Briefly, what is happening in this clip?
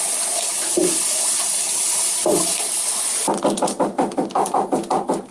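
Food sizzling as it deep-fries in oil, a steady hiss with a few light knocks.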